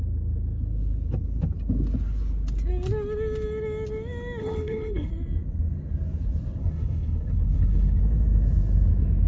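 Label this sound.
car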